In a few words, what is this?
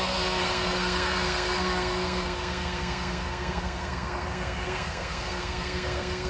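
RC boat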